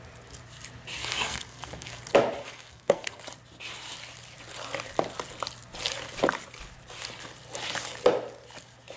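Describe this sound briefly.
Hand beating soft corn masa for tamales in a plastic bowl, working the oil in: a run of wet, irregular squelches and slaps, with a few louder smacks.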